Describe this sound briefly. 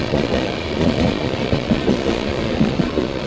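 Passenger coaches of an Indian Railways express rolling past close by, their wheels clacking over rail joints.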